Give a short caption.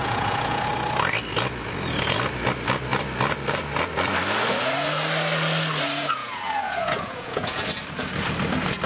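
Cummins diesel engine in a swapped VW Beetle revving hard as the car launches and drives off.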